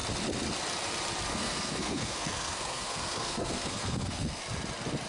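Subaru Impreza S-GT's turbocharged flat-four (boxer) engine idling with the bonnet open, an uneven low-pitched burble.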